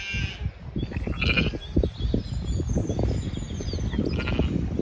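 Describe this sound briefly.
Zwartbles sheep bleating.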